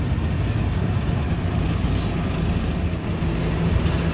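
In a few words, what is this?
truck engine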